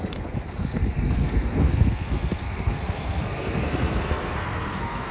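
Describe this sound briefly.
Wind buffeting the microphone in gusts, with road traffic noise.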